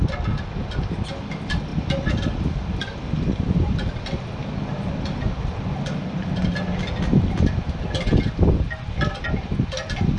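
Wind buffeting the microphone as an uneven low rumble, with many scattered short, high-pitched ticks and chirps throughout.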